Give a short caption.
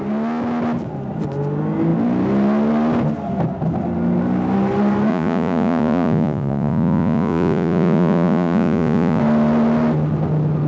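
HKS-tuned Nissan Skyline GT-R's twin-turbo RB26DETT straight-six at full throttle, heard from inside the cabin. Its pitch climbs through each gear.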